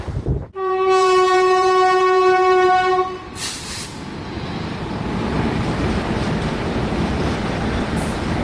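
Indian Railways electric locomotive's horn sounding one long, steady blast of about two and a half seconds, followed by a short hiss. The train then runs past with a steady rumble of wheels on rail.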